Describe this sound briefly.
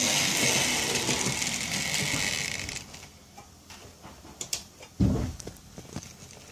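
Minitrix N gauge Class 42 Warship model diesel locomotive running with its coaches: the steady whirr of its small electric motor and the hiss and rattle of its wheels on the track, swelling and fading as it goes round.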